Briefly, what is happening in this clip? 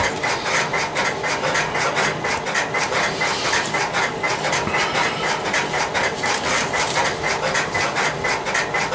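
Continuous scratchy rubbing and rustling of hands handling the thin insulated wires of a 25-pair telephone cable and laying them into an AMP (Champ) connector held in a termination tool.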